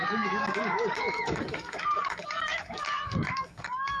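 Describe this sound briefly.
Several voices calling and shouting across a soccer field during play, with scattered sharp clicks and knocks among them.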